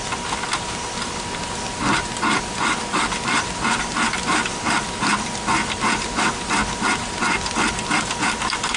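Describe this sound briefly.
Steel threaded screw of an antique C-clamp being turned by its wing handle in the clamp frame.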